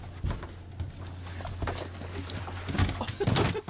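Boat engine idling with a steady low hum, under a series of knocks and thumps from bare feet and body against a fiberglass deck, the loudest about three seconds in.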